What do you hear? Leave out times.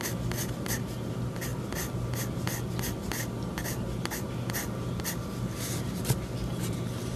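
Graphite pencil sketching on paper.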